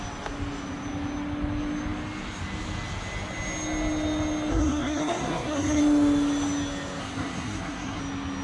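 Radio-controlled model airplane's motor and propeller droning steadily overhead. The drone rises slightly in pitch and swells to its loudest about five and a half seconds in as the plane passes closer, then settles back.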